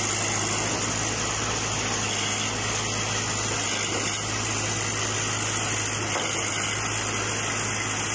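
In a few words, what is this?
concrete mixer pump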